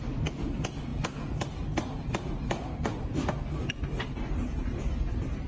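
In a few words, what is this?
forging hammer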